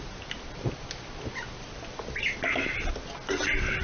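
A man drinking from an aluminium drink can: faint swallows and small clicks. About two and a half seconds in come short breathy sounds close to the microphone, as he finishes the drink.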